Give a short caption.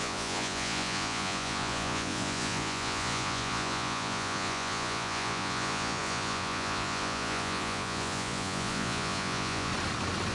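Steady street traffic noise with a tram passing.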